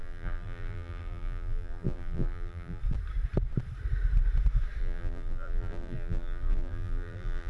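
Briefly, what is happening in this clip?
Inline skate wheels rolling over promenade paving: a steady low rumble broken by sharp clicks at irregular intervals.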